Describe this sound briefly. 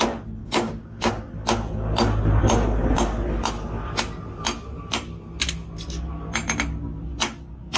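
Hand hammer striking a red-hot leaf-spring steel blade on a steel post anvil.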